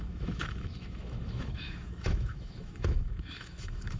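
Two sharp thumps about three quarters of a second apart, the second the louder, over a steady low hum.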